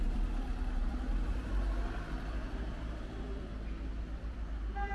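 A car driving past close by along a narrow street, its engine and tyre rumble loudest at the start and slowly fading as it moves off. A brief high tone sounds near the end.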